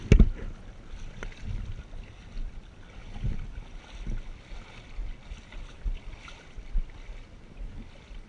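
Shallow seawater sloshing and lapping around a wader's legs, with irregular low rumbles and light knocks from gear being handled close to the camera; the loudest is a sharp knock less than half a second in.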